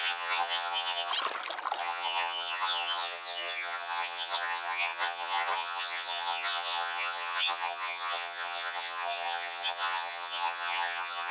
Lokovec, Čepovan, Slovenia - Bird Sound Recordings (Heavy and Emotional Male Discussion)
Sound recordings of different species of birds. I caught them just in the moment, while they were having emotionally strong discussion, thanks to a lady, which had just landed to a tree, where there was a birdhouse and inside of it was nicely filled with bird food.
TASCAM DR-100 MKIII
Micro USI
The recorder and microphones were nicely placed on the window sill so that birds could be recorded at the closest possible distance.
Slovenija, 10 July 2020